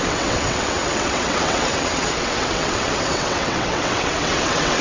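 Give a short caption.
Steady rushing of flowing water. Over it, the high whine of the Huina 1593 RC excavator's electric motors comes and goes several times as it works its boom and bucket.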